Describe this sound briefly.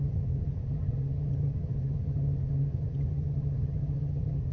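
2019 Lincoln Navigator's twin-turbo V6 idling, heard from inside the cabin as a steady low hum.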